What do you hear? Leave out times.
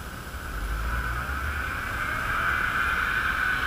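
A distant motor under load.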